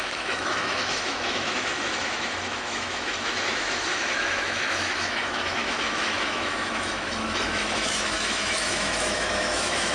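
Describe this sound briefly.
VIA Rail passenger train passing.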